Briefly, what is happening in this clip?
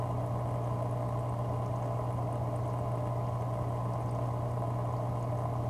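Aquarium equipment running steadily: a low, even motor hum with a continuous wash of bubbling, trickling water.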